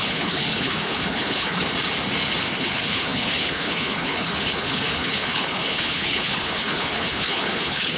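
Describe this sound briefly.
A long rake of bogie bulk-powder tank wagons rolling past close by: a steady rolling noise of steel wheels on rail, with a dense, continuous clickety-clack of wheels crossing rail joints.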